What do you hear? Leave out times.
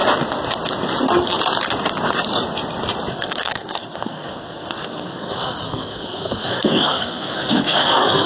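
Crinkling and crackling of self-adhering bitumen flashing tape and its film being handled and pressed down by hand.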